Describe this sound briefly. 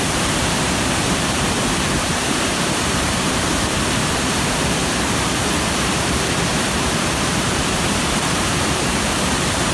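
Nunobiki Falls in flood, swollen by record rainfall: a loud, steady rush of a large volume of muddy water crashing into the plunge pool.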